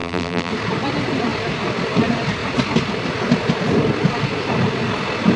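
Moving train: a low, uneven rumble with a few sharp clicks about two and a half seconds in.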